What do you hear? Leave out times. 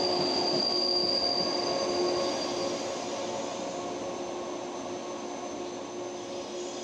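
Electric train of KuMoYa 145 units and a 115-series set passing through a station: steady wheel-on-rail noise with a held tone, high wheel squeal coming and going, and a few rail-joint clacks.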